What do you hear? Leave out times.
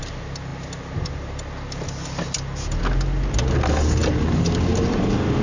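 Car engine idling, heard from inside the cabin.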